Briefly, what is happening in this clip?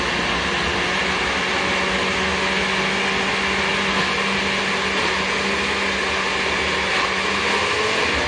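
A short click.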